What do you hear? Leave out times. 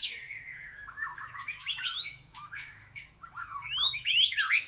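White-rumped shama (murai batu) singing a varied run of phrases: fast trills, sliding notes and quick strings of repeated notes, broken by a few short pauses.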